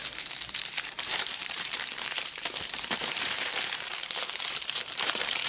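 Clear plastic bags of diamond-painting drills crinkling as hands fold and sort them, a continuous dense crackle.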